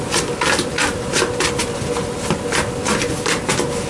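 A deck of tarot cards being shuffled by hand: a run of irregular soft slaps and clicks as the cards are worked through.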